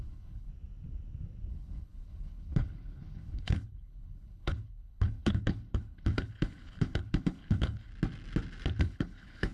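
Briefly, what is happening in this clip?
Fireworks display.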